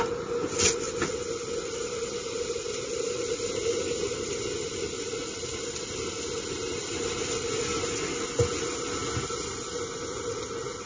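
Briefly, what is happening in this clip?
Thermite of iron oxide powder and aluminium burning in a small crucible.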